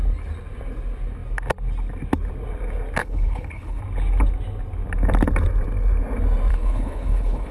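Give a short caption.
Ride noise from a camera mounted on a bicycle going fast over a hard indoor floor: a steady deep rumble, with several sharp knocks where the bike and mount jolt.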